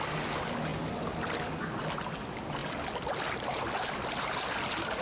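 Continuous splashing of pool water from a swimmer's flutter kick at the surface while gliding on his back, with many small irregular splashes.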